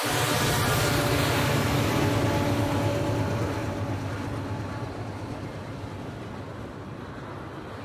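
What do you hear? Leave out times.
A diesel freight locomotive's air horn sounds several blasts.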